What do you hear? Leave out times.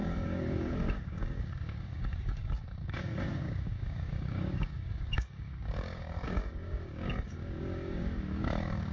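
Motorcycle engine revving up and down again and again while riding, with scattered knocks and clatter.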